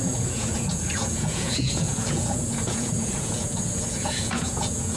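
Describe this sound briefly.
Steady high-pitched insect chorus with occasional bird chirps, over scattered small clicks and knocks from calves nosing around a plastic bucket.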